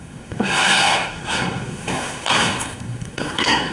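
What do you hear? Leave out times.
Two metal spoons scraping against each other as ricotta is shaped between them, with sharp clinks of spoon on a glass bowl and a ceramic plate. It comes as a string of short scrapes and clicks.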